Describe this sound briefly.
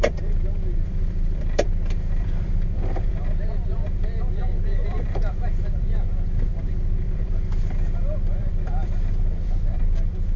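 Mazda MX-5 NB 1.8's four-cylinder engine idling steadily, heard from inside the cabin, with a few scattered clicks and rustles.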